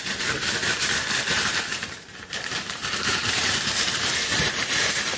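A clear plastic zip-top bag full of paper slips being shaken and rummaged by hand: a continuous crinkling rustle that drops away briefly a little past halfway, then picks up again.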